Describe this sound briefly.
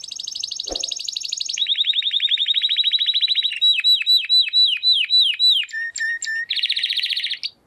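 Canary singing three phrases of rapid rolling trills.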